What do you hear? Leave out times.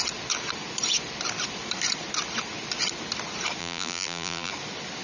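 A thin metal blade scraped in quick, sharp strokes against the edge of a small ceramic pot.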